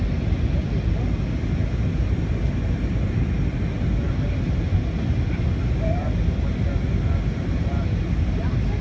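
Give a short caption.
Steady cabin noise inside an Airbus A319 airliner descending on approach: an even, low rush of airflow and engine noise with no changes.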